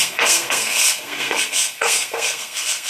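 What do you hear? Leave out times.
Chalk writing on a blackboard.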